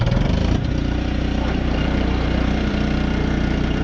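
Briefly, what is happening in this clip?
Portable generator's small engine pull-started on choke.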